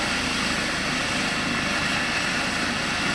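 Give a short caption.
Eurocopter EC135 helicopter's twin turbine engines running with the rotors turning on the ground: a steady high turbine whine over rotor noise.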